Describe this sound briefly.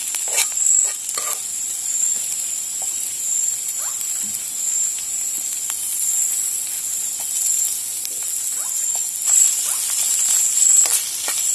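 Crickets trilling steadily.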